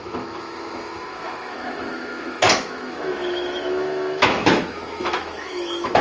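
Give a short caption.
Kitchen handling noises: a string of sharp knocks and clicks from cupboard doors and crockery being moved and set down.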